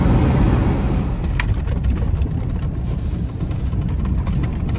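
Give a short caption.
Pickup truck being driven, heard from inside the cab.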